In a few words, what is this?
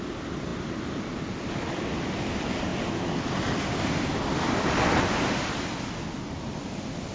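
ambient noise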